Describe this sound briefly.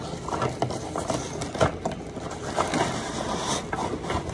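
Cardboard and plastic packaging being handled.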